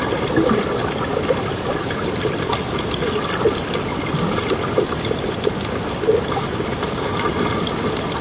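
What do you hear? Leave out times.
Underwater reef ambience heard through a camera housing: a steady hiss with many faint scattered clicks and crackles, and a few sharper ticks.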